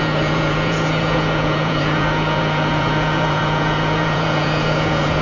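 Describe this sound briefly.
Hot air rework gun blowing steadily, its fan giving a constant hum with an airy hiss, as it heats a phone logic board to loosen a soldered metal shield.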